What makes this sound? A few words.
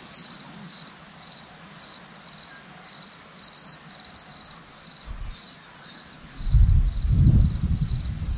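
cricket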